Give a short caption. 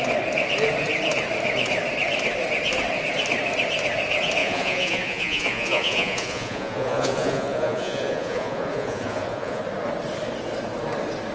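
Gym interval timer beeping a start countdown: three short beeps and a long one.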